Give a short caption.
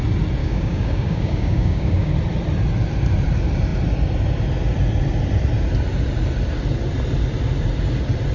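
Car driving slowly over a shingle beach, heard from inside the cabin: a steady low rumble of the engine and the tyres rolling over pebbles.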